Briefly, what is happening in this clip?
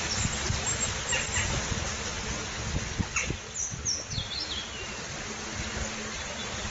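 Songbirds in a dawn chorus: scattered short high chirps and whistles.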